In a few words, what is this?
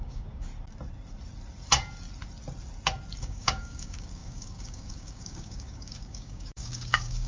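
frying food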